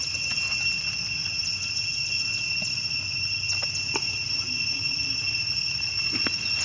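A steady, high-pitched insect drone, unchanged throughout, over a low rumble, with a few faint clicks.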